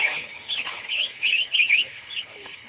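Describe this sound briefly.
Caged songbirds chirping.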